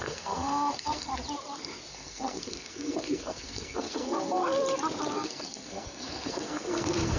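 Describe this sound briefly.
Domestic hens clucking in short, scattered calls while feeding.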